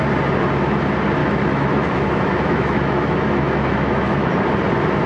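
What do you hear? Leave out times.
JR West 223 series 1000 electric train heard from inside its motor car: a steady running noise with a low, even hum that neither rises nor falls.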